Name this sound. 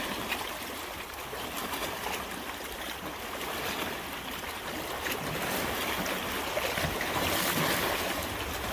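water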